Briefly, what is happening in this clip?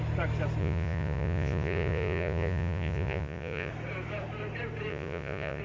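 An engine running steadily under people's voices.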